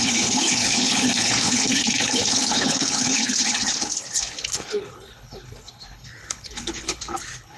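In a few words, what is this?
hand pump water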